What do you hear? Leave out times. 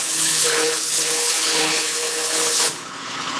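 Air compressor running steadily.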